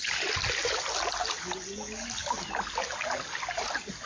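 Flowing shallow water sloshing and trickling, with small irregular splashes as someone wades through it.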